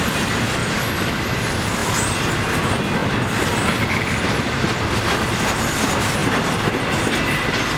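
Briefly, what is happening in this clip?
Double-stack intermodal container well cars rolling slowly past, their steel wheels rumbling steadily and clicking over the rail joints.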